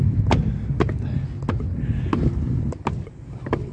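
Footsteps climbing the concrete stairs of a steel railway footbridge, about two steps a second, each one a sharp knock that booms through the structure, over a steady low rumble.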